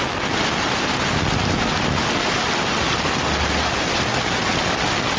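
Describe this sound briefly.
Very heavy rain pouring steadily, an even dense hiss.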